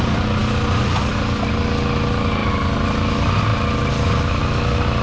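ATV engine running steadily at a low, even pitch, heard close up from the snorkelled machine the camera rides on.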